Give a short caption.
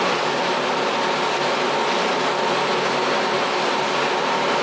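Monarch Model 24N geared-head engine lathe running under power with the spindle turning: a steady mechanical hum from the headstock gearing and drive, with several steady tones over an even noise.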